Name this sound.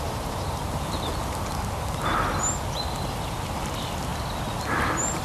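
animal call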